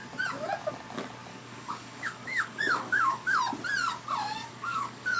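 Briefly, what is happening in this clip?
Liver-and-white English springer spaniel puppies whining and yipping: a string of short, high calls that each fall in pitch.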